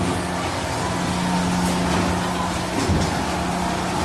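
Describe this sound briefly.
Steady din of fish-processing machinery on a factory trawler: electric motors, conveyors and a fish-heading machine running, with a constant low hum and occasional clanks and knocks.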